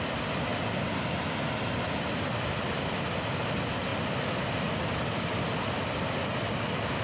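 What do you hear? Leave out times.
Steady rushing of a flooded river's fast-flowing water.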